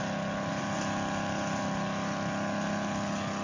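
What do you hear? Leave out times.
Brush cutter's small petrol engine running steadily.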